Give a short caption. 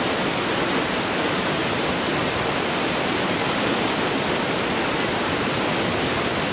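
Waterfall: a steady rush of falling and splashing water, even throughout with no breaks or changes.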